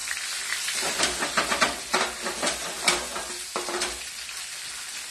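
Cherry tomatoes sizzling in a hot frying pan while a spoon stirs them, with a run of quick scraping strokes against the pan from about one to four seconds in.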